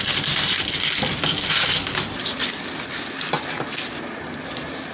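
A bamboo sushi rolling mat and the dry laver sheet inside it rustling, crinkling and clicking as a kimbap roll is rolled up and squeezed tight by hand. The rustling is busiest in the first half, then thins to a few scattered clicks before stopping.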